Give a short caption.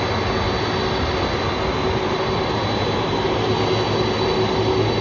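Jet engines of a four-engine Boeing 747 freighter running at low taxi power as it rolls past, a steady high whine over a lower hum and rushing noise.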